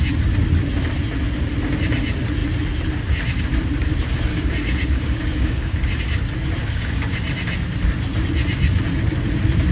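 Crickets chirping, short pulsed chirps repeating about once a second, over a steady low background rumble.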